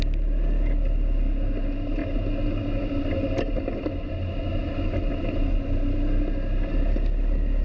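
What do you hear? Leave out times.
ATV engine running steadily as the quad rides along a bumpy dirt trail.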